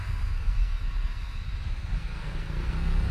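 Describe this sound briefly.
Motorcycle engine running steadily as the bike is ridden along a city street, heard from a camera mounted on the bike, with a low rumble that rises and falls a little with the throttle.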